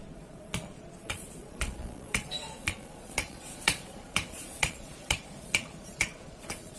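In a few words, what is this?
connecting rod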